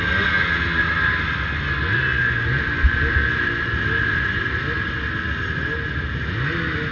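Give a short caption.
Snowmobile engines running at low speed, their pitch wavering up and down, over steady wind hiss on the helmet microphone.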